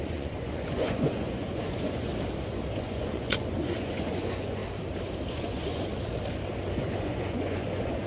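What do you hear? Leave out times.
Small waves washing and splashing against jetty rocks, with wind rumbling on the microphone and a few faint clicks.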